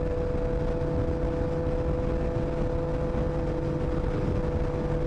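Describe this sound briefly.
Yamaha MT-09's inline-three engine running at highway cruising speed.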